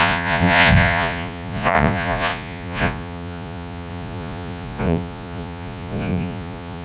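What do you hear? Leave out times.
Food packaging being handled.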